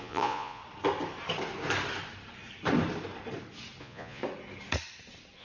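A series of knocks and thumps, roughly a second apart, from objects being handled and set down, with a sharp click near the end.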